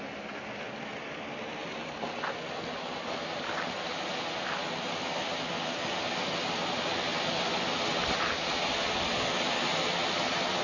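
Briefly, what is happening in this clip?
FC8001 Gold Vulkan firework fountain burning.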